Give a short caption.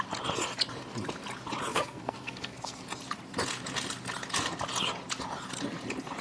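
Eating sounds of ice cream being eaten: mouth and chewing noises with scattered light clicks, and small scrapes from a wooden spoon in a cup.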